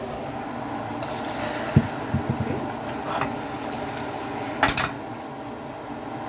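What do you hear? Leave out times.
Melted sugar bubbling in a saucepan as it caramelizes.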